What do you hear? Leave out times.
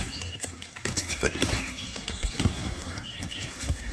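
A cat playing inside a fabric play tunnel.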